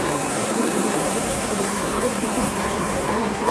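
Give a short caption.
Steady machinery noise from a Bodor T6A laser tube cutting machine running: a constant rush and hum with a faint steady whine, and a high hiss that swells and fades a few times.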